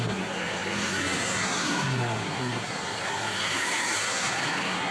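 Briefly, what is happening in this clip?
Boeing 737-800 airliner's CFM56-7B jet engines at takeoff thrust.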